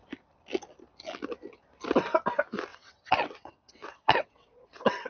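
Several men coughing and clearing their throats in short, irregular fits, with some chewing and crunching of chips between. The coughing is the reaction to the fiery Jolo ghost-pepper chip catching in their throats.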